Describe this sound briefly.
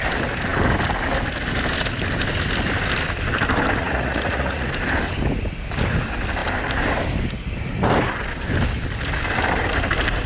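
Mountain bike descending a downhill trail at speed: wind buffeting the camera's microphone over tyres rolling on dirt, with occasional knocks from the bike.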